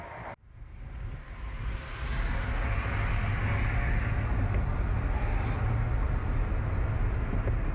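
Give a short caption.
A car driving over a highway bridge: steady tyre and wind noise with a heavy low rumble and a faint steady whine.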